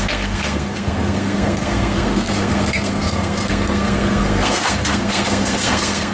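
Knife and fork scraping and clinking against a plate while cutting a fried fish fillet, in scattered short clicks and scrapes, over a steady low hum.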